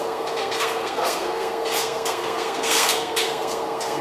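Manual screen-printing press being handled: a string of short metal knocks and scrapes from its frame and screw clamps, the longest about three seconds in, over a steady hum.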